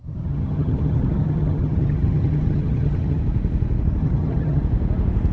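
Yamaha motorcycle engine running with a steady low rumble, heard from a helmet-mounted camera on the bike. It begins abruptly just after the start.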